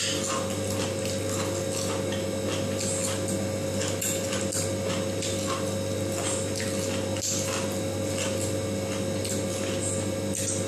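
Fingers mixing rice and curry on a steel plate: scattered short, sharp clicks of fingertips against the plate, the loudest just after the start and again past the middle, over a faint steady hum.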